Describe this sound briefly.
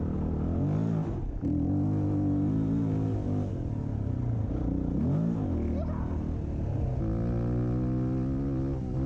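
Dirt bike engine running at steady revs while the bike is ridden along a dirt trail.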